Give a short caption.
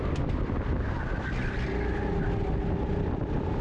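Sodi RT10 rental kart engine at racing speed, heard from the driver's seat. Its pitch climbs slowly along the straights and drops sharply several times as the throttle is lifted for corners.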